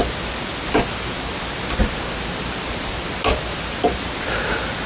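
Five sharp, irregular clicks over a quiet room background. The two loudest come just after the start and about three and a half seconds in.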